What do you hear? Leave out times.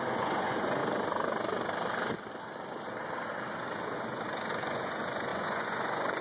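Helicopter hovering close overhead: a steady, loud rush of rotor and turbine noise with a fast, even rotor beat.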